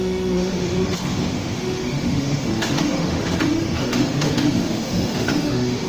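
Steady workshop hum with a cluster of light metallic clicks and taps about two and a half to four and a half seconds in, from metal parts being handled on a crusher's crushing chamber.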